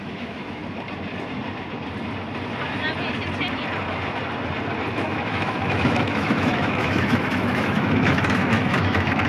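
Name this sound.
kiddie train ride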